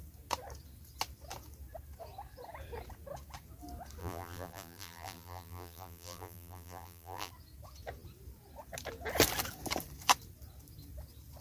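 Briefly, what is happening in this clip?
Francolins pecking at seed in a plastic bottle feeder and on a wooden stump: an irregular run of small sharp taps and clicks.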